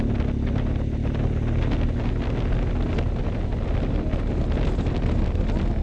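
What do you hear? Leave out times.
Motorcycle riding with heavy wind noise buffeting the mounted camera's microphone over the engine, whose note rises and falls slowly as the bike changes speed through the bends.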